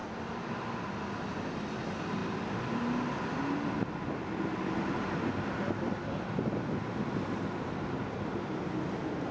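Dense road traffic heard from the open window of a moving city bus: a steady rush of engines and tyres, with an engine hum underneath that shifts in pitch.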